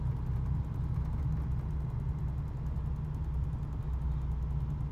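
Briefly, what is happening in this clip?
A 1963 Datsun Bluebird 1200's engine, reconditioned, idles steadily.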